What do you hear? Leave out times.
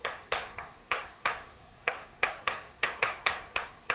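Chalk writing on a chalkboard: quick runs of sharp taps and short scratches as each stroke is made, broken by short pauses between words.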